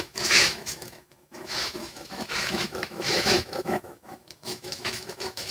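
Irregular rustling and scraping bursts from a Great Dane puppy moving about on a tile floor close to the handheld camera.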